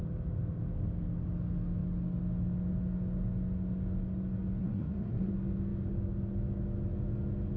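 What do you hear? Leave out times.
A 2013 Kia cee'd JD's 1.4 CVVT four-cylinder petrol engine at full-throttle acceleration, heard inside the cabin.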